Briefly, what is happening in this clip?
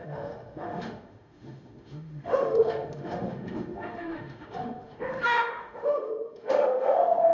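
Dogs barking in irregular bouts, with a few longer drawn-out calls and short lulls in between.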